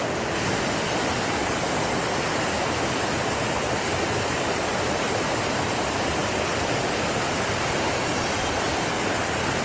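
Stream water rushing over rocks in a small cascade close by: a steady rush of white water.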